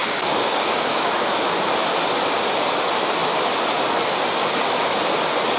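Waterfall water rushing steadily over rocks into a pool.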